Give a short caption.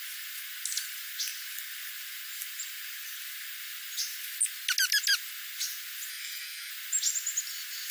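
Dark-eyed juncos calling while feeding on the ground.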